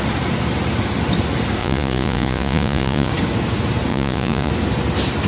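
Steady low rumble of a city transit bus in motion, heard from inside the cabin near the rear door. A brief hiss comes about four and a half seconds in, and a sharp click just before the end.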